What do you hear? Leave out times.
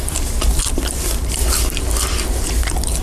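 Close-miked chewing and biting of pizza, with irregular wet mouth clicks and crunches.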